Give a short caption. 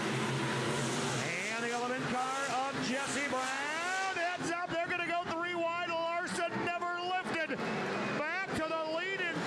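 A pack of dirt-track stock cars racing, several V8 engines revving up and down together as the cars go through the turns and past.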